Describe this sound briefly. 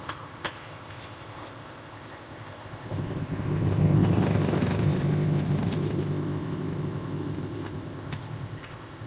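An engine vehicle passes close by.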